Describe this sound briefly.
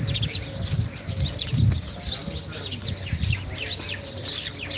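Small birds chirping continuously.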